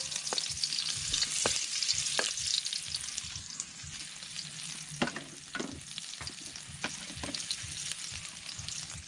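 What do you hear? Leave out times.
Food sautéing in hot cooking oil in a pan: a steady sizzle, with a cooking utensil knocking and scraping against the pan as it is stirred.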